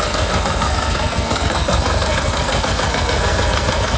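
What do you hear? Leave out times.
Small diesel tractor engines running steadily under load as a Mahindra Jivo 305 tows a Mahindra Yuvraj 215 up a bank.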